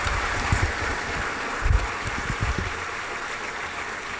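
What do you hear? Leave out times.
Audience applauding, the clapping slowly dying away.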